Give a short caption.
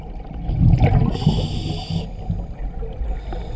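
A scuba diver breathing through a regulator underwater.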